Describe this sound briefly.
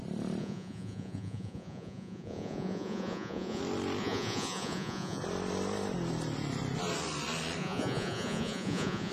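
Pit bike engines revving hard as the bikes ride the dirt track, their pitch rising and falling repeatedly as they accelerate and back off, with more than one bike heard at once at times.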